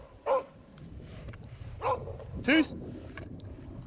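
Smålandsstövare hound barking four times, in two quick pairs about two seconds apart, over low wind noise on the microphone.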